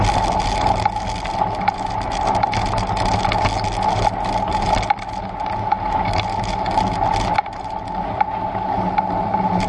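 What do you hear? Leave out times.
Trek Stache 9 29+ mountain bike being ridden over a rough dirt trail: a steady rush of tyre and wind noise with a constant mid-pitched hum, broken by frequent small clicks and knocks of the bike over the ground.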